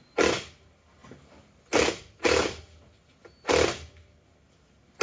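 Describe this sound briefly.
Impact wrench fired in about twenty short bursts, each a brief rattle, turning a scissor jack's screw to tilt a transfer case on the bench to a target angle.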